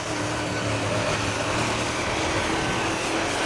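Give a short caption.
A pulling-modified diesel pickup engine running flat out under load as it drags a weight-transfer sled, with a steady high turbo whistle over the engine noise.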